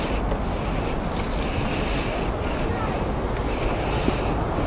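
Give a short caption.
Steady rushing and rubbing noise of wind and handling on a handheld camera's microphone.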